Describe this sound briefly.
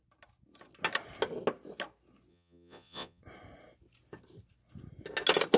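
Socket wrench working on a bolt: scattered sharp metallic clicks and clinks with a few short bursts of rattling.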